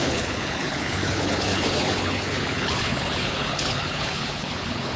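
Road traffic passing: vehicle engines running and tyre noise, with a steady low engine hum that grows stronger about a second in.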